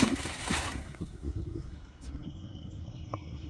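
A loud, noisy rush lasting about a second at the start, then crickets chirring steadily at a high pitch, with a few faint ticks.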